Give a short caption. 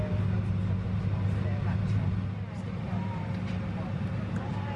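Inside an Airbus A319 cabin at the gate: a steady low hum from the aircraft's systems.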